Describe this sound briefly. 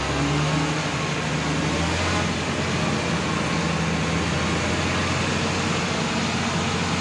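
Heavy truck's diesel engine running.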